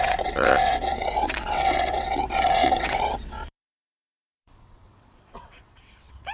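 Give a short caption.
A Steller's sea eagle calling.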